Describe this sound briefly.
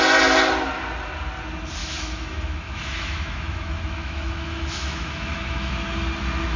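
BNSF diesel freight locomotive sounding its air horn.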